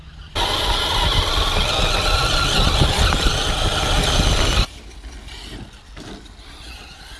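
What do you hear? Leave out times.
Brushless electric motor of a radio-controlled truck whining loudly.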